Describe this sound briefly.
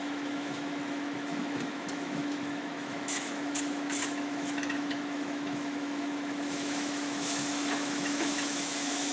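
Motor-driven grain-handling machinery running with a steady hum.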